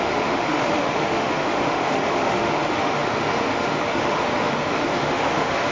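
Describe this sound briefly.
Engine of a drain-jetting machine running steadily while its high-pressure hose flushes water through the drain.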